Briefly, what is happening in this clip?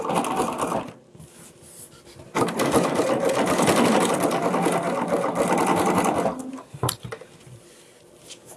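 Bernina 740 sewing machine stitching during free-motion thread painting.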